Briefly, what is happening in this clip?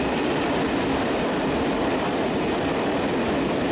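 Freight train of tank wagons hauled by a Renfe class 253 electric locomotive passing.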